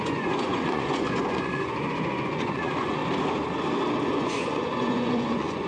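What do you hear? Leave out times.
Peterbilt 320 automated side-loader garbage truck working a cart: the engine revs up and down as the hydraulic arm lifts and empties the cart, with a steady hydraulic whine and several sharp knocks and air-brake hisses.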